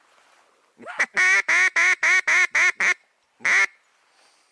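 Duck quacking: a rapid run of about eight loud, close quacks at about four a second, starting about a second in, then a single quack after a short pause.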